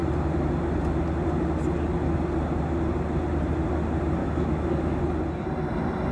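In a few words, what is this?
airliner cabin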